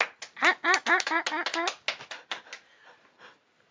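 Hand claps, sharp and separate, with a burst of laughter in short pulses starting about half a second in. The claps are scattered and stop about two and a half seconds in.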